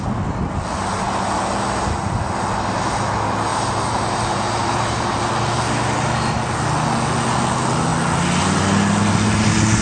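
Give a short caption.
Gyroplane's pusher engine and propeller running.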